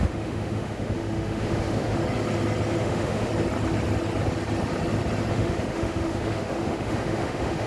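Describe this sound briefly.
New Holland TS6.125 tractor's diesel engine running steadily while subsoiling, with a steady drone.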